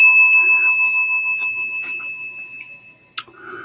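A single bell-like chime, struck just before, ringing on with a few clear high tones and fading away over about three seconds. A faint click follows near the end.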